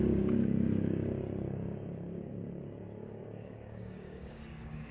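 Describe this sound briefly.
Motor traffic passing on the street: several vehicles go by one after another, each swelling and fading.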